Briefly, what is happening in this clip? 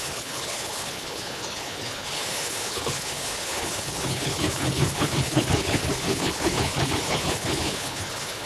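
Plastic hand citrus press being pressed and twisted down onto a lime half on its reamer.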